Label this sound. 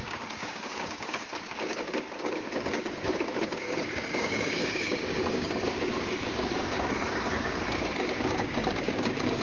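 rain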